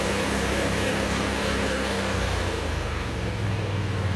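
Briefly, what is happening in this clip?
Stand-on mower engine running steadily.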